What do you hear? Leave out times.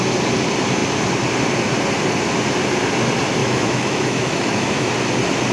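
WAP-7 electric locomotive standing at the platform with its cooling blowers running: a loud, steady whir with a steady hum.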